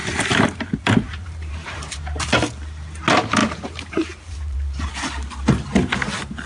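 Plastic buckets knocking and scraping as they are handled and stacked, with straw and compost tipped from one bucket into another: a string of sharp knocks and clatters.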